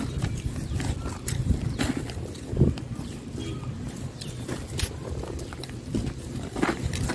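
A small hand trowel scooping and scraping through dry potting soil and leaf litter in a grow bag, in irregular scratchy strokes.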